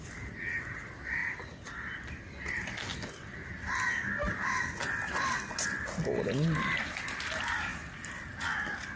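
Crows cawing over and over, faint, with a few soft clicks and a brief voice about six and a half seconds in.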